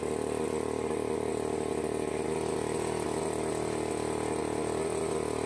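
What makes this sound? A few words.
model airplane engine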